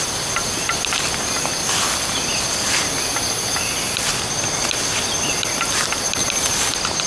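Steady high-pitched chorus of crickets, with about six sharp clicks or snaps scattered through it that stand out as the loudest sounds.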